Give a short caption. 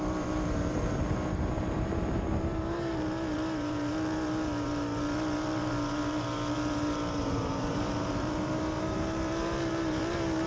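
Winged sprint car's 410 cubic-inch V8 running at high revs under racing load, heard onboard, its pitch holding nearly steady and sagging slightly a few times, with wind rushing over the car.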